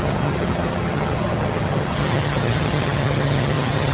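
Steady hum and air hiss from the robotic sanding cell's vacuum system, running to hold the door on the table. One low hum note stops about halfway through.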